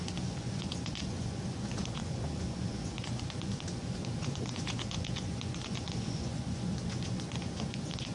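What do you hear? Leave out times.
Pet rats chewing dry food close up: rapid, irregular crisp crunching clicks.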